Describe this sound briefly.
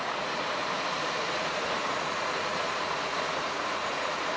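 Steady hiss and hum of trains at a station platform.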